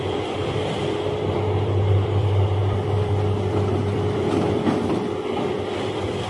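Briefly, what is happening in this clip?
Tractor engine running under load to drive the hydraulic lift of a sugarcane harvester's loading bin as it tips cut cane into a trolley, with a steady whine over the engine.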